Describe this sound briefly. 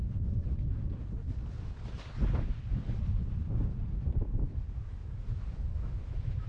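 Wind buffeting a GoPro MAX camera's microphone as a mountain bike descends at speed, a steady loud rumble mixed with tyre noise over grass and snow.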